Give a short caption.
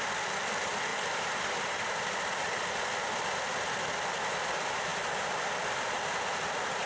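Massed firecrackers and ground fireworks going off in one dense, unbroken crackle, the bangs so close together that they merge into a steady loud noise.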